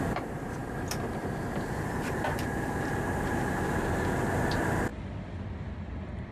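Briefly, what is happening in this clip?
Steady engine drone and hull noise inside the wheelhouse of the RV Braveheart under way, with a few sharp clicks and knocks.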